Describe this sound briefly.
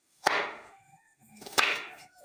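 Kitchen knife shredding a fresh cabbage on a wooden chopping board.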